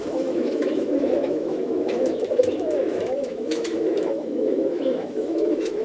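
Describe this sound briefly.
Domestic roller pigeons of the Bosnian prevrtač breed cooing in the loft, many overlapping coos without a break, with scattered light clicks.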